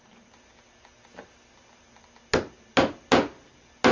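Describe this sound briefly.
Hammer tapping tacks into a saddle to fasten the leather saddle strings.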